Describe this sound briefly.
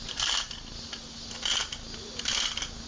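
Tinplate clockwork ladybird toy being wound with its key.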